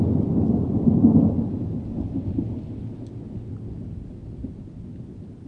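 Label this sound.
thunder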